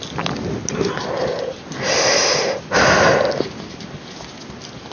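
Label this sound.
blowing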